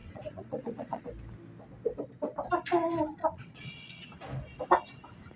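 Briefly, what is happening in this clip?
Aseel chickens clucking.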